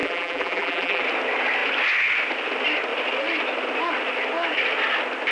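Recorded 911 telephone call: steady line hiss squeezed into a narrow phone band, with faint, indistinct voices in the background.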